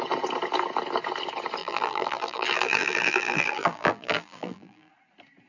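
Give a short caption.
Liquid squirted and poured into a glass bong in short bursts.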